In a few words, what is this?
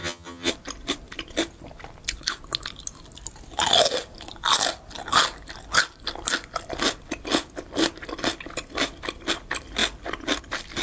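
cucumber chewing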